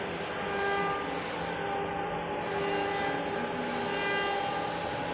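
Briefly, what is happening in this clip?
CNC router running.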